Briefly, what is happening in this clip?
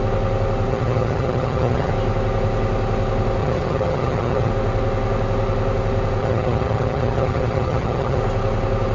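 Solaris Urbino 8.9LE city bus idling at a standstill: a steady engine hum with several held tones.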